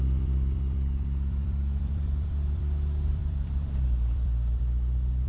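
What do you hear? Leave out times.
Car engine pulling away and accelerating, heard from inside the car.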